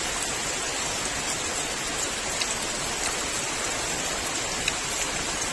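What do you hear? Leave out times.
Steady hiss of light rain falling, with a few faint, soft clicks scattered through it.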